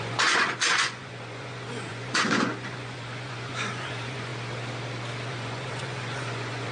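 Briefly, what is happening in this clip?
100-pound hex dumbbells clanking down onto the rack.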